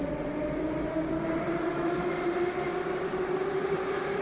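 Moscow Metro train pulling out of the station: its traction motors whine in a slowly rising pitch as it accelerates, over a steady rolling noise of the wheels.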